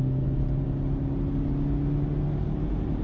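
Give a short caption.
Car engine droning steadily while driving, over road rumble, just after a carbon-cleaning treatment and described as really smooth running.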